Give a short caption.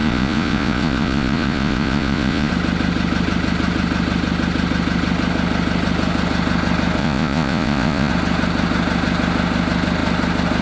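Fiat 70-66 DT tractor's four-cylinder diesel engine idling steadily with an even beat, running smoothly after a cold start.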